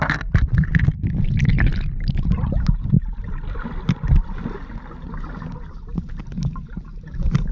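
Muffled underwater sound picked up by a phone held below the pool's surface: a low rumble of moving water and bubbling, broken by frequent knocks and clicks of water and hands against the phone.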